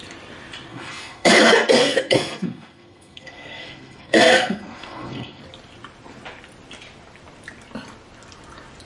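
A woman coughing: a run of about four coughs about one and a half seconds in, then one more cough about four and a half seconds in. The coughs are put on to fake illness as part of a prank.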